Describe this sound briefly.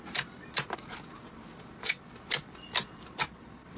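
Slime being pressed, kneaded and stretched by hand, making a run of sharp clicking pops.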